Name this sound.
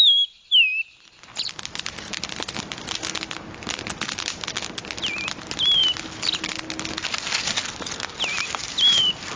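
campfire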